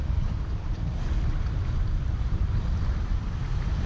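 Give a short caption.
Strong wind buffeting the microphone in a steady deep rumble, with sea waves washing against the breakwater rocks.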